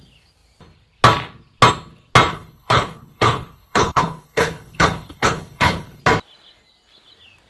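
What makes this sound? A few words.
hammer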